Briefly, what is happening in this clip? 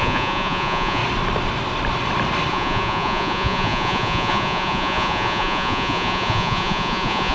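Motorcycle engine running steadily while riding, with road noise and wind buffeting on the microphone.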